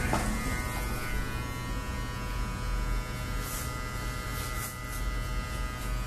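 Handheld electric hair clipper buzzing steadily as it is run over a freshly shaved scalp, taking the head down to the skin.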